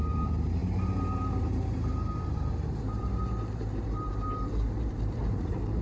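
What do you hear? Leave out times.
Caterpillar 930H wheel loader's diesel engine running as the machine reverses.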